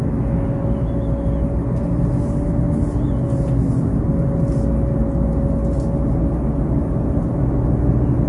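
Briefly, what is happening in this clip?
Steady low road and engine rumble heard inside a moving car's cabin.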